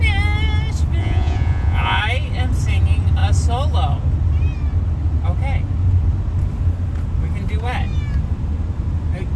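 A cat meowing repeatedly inside a moving car, several drawn-out meows that rise and fall in pitch, most of them in the first half. Under them runs the steady low drone of the car driving on the highway.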